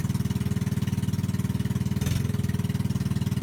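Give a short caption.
Motorboat engine running steadily at cruising speed, a loud, even hum.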